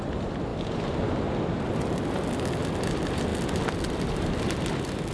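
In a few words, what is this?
frying steak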